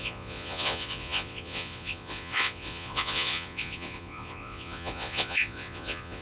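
Light clicks and taps from handling sweets and a small plastic chocolate cup on a plate, with one sharp click about two seconds in and a few fainter ticks after it.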